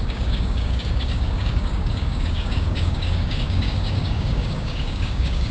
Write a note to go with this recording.
The Ecological Pool in the centre of Daan Forest Park, in the Park, Bird calls, Doing clapping motion, Environmental Traffic Sound, Hot weather